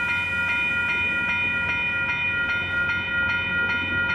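Passenger train's air horn sounding one long steady blast, several notes held together as a chord, loud and unbroken.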